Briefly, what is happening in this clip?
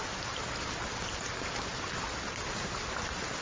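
Steady rain falling on glazed earthenware onggi crocks and their lids: an even hiss of rainfall with many small, separate drop ticks on the pottery.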